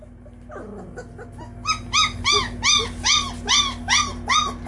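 A 20-day-old Great Dane puppy crying in short, repeated high-pitched cries, about three a second, starting about two seconds in; each cry rises and falls in pitch. The owner takes it as the puppy waking and calling for its mother.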